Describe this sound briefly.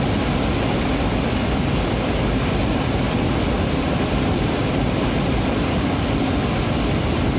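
Small waterfall cascading over river boulders into a foaming pool: a loud, steady rush of falling water.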